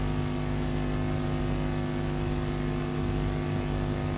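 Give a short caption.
Steady electrical mains hum with its stack of overtones and a faint hiss beneath, unchanging throughout.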